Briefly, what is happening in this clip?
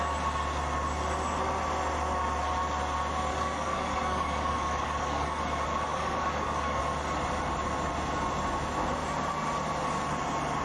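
MeriTractor Suocco S500 tracked tractor running steadily under load as it pushes an RT-600 T leveller through peat: a continuous low engine drone with a steady higher whine over it.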